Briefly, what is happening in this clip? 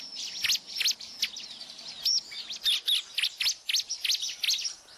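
Bar-winged prinia (ciblek) calls in a rapid, noisy chatter of sharp chirps. The chatter comes in long runs broken by short pauses.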